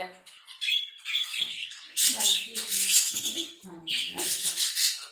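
A high-pitched voice in short phrases without clear words, with a brief rustle of cloth about a second in.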